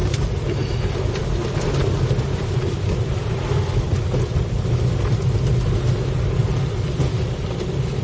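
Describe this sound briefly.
Car driving on a snow-covered road, heard from inside the cabin: a steady low rumble of engine and tyre noise.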